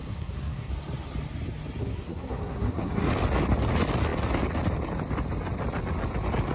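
Mercury 400 outboard driving a bay boat at speed, with wind buffeting the microphone over the rush of the wake. The sound grows louder about halfway through.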